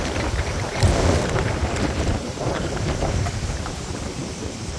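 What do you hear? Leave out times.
Strong wind gusting across the microphone over choppy river water.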